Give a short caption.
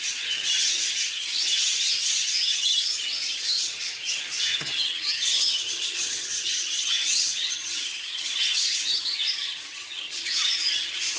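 Many caged budgerigars chirping and chattering at once, a dense, continuous warble of high chirps, with a few short knocks here and there.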